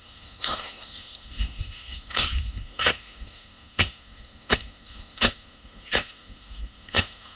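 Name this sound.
chopping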